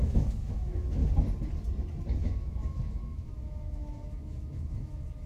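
EG2Tv Ivolga electric train running at speed, heard from inside the passenger car: a steady low rumble of wheels on rails with a few irregular knocks. A faint steady whine joins in about halfway.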